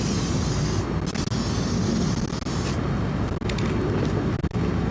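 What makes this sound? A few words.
spray paint can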